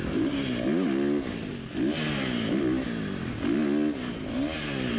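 KTM dirt bike engine revving up and dropping off again and again, about five throttle rises and chops, as it is ridden over a row of supercross jumps.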